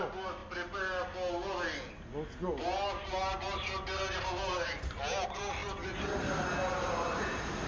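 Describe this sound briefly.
Steady machinery hum of a ship's engine control room.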